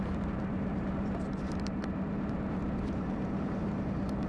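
Steady road and engine noise inside a moving car's cabin: a constant low rumble with a steady hum.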